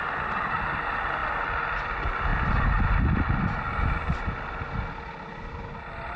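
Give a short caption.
Electric hydraulic pump of a scale RC CAT loader running steadily as the loader arm lifts a work basket.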